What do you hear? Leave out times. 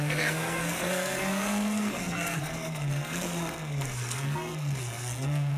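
Rally car engine heard from inside the cockpit, revving up and falling back again and again through gear changes and lifts.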